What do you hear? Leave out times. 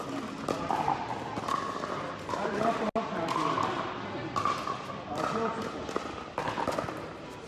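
Pickleball paddles striking a hard plastic ball, sharp pops at irregular intervals through rallies, ringing in a large indoor hall, over indistinct voices.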